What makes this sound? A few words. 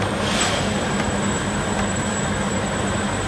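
ducted fan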